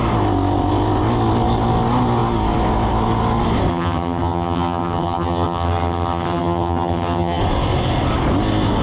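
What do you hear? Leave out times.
Dirt bike engine running under throttle.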